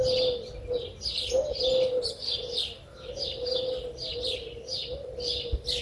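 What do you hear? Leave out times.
Small songbirds chirping rapidly and without a break, with a pigeon cooing over and over underneath.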